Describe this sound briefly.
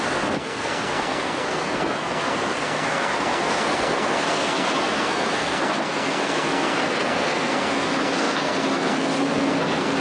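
Waves and surf washing through an ocean inlet, with wind on the microphone.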